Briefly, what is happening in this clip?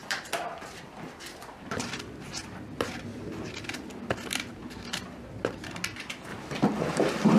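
Small knife peeling and slicing fruit by hand: faint, scattered cutting clicks and scrapes.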